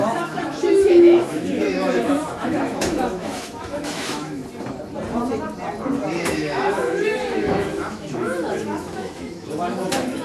Essen-Karnap, Deutschland - Bürgerhaus
Bürgerhaus, Karnaper Str. 126, 45329 Essen